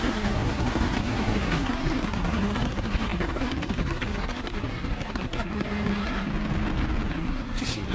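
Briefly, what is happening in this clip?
Falcon 9 first stage's nine Merlin 1D rocket engines at liftoff and climb-out: a loud, steady rushing rumble.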